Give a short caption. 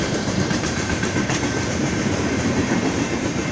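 BNSF coal train's hopper cars rolling past at steady speed: a continuous rumble of steel wheels on rail with rhythmic clickety-clack over the rail joints. Thin, steady high-pitched tones run over it.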